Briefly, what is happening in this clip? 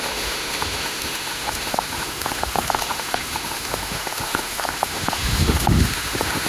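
Rain falling steadily onto a river surface: a dense, even patter of drops, with a few sharper ticks of drops landing close by.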